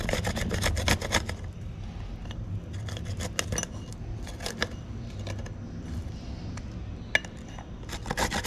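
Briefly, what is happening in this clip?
Garlic cloves rubbed across a flat stainless-steel hand grater: rapid rasping strokes in several runs, with pauses between them.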